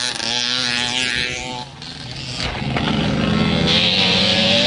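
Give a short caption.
Small motocross bike engines revving hard as riders go round a dirt track.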